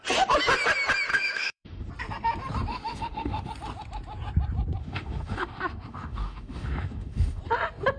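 For about two seconds, a high, wavering voice. After a sudden cut, a baby laughs in a long run of quick giggles, about five a second, falling slightly in pitch, with a low wind rumble on the microphone. The giggling picks up again near the end.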